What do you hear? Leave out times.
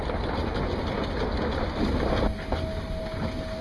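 Small narrow-gauge steam locomotive running, heard from on board.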